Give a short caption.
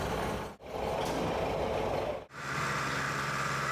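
Stick-welding arc from two electrodes held in one holder at about 300 amps.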